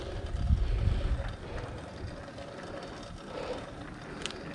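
Bicycle rolling along pavement: a steady hiss of tyre and wind noise, with a low rumble of wind buffeting the microphone for the first second or so and a single sharp click about four and a half seconds in.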